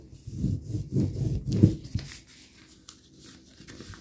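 A sheet of paper being folded and creased by hand, fingers rubbing and pressing it along the fold against the tabletop. The rubbing and bumping are loudest and dullest between about a half and two seconds in, then fade to faint scratchy handling.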